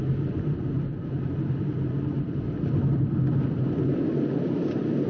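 Car driving along a road, heard from inside the cabin: a steady low hum of engine and tyre noise.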